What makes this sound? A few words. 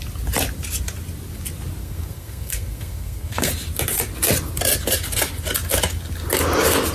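paper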